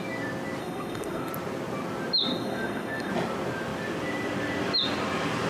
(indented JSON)
{
  "title": "106台灣台北市大安區通化街171巷9-1號 - Chang-Ru Yang playing iPad2",
  "date": "2012-10-21 00:16:00",
  "description": "Chang-Ru Yang was playing app game on iPad2",
  "latitude": "25.03",
  "longitude": "121.55",
  "altitude": "17",
  "timezone": "Asia/Taipei"
}